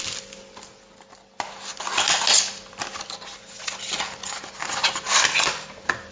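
Handling noise as cardboard fan boxes are moved and opened and a 120 mm PC fan is lifted out: scattered clicks, taps and rustles of cardboard and plastic. The loudest clatter comes about two seconds in.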